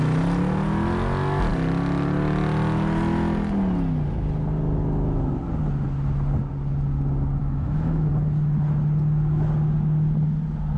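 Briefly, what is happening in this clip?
Straight-piped Jeep SRT V8 exhaust. It drones steadily while cruising.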